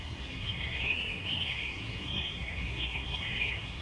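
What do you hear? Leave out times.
Many songbirds chirping and singing at once in a continuous chorus of quick, high, downward-sweeping notes, over a faint steady low hum.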